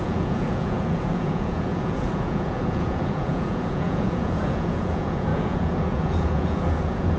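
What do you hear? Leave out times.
Running noise of a Hanshin 5550 series train heard from inside the cab, a steady rumble of wheels on rail as the train slows from about 60 km/h almost to a stop.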